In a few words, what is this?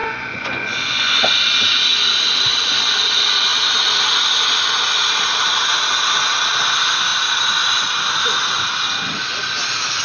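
steam locomotive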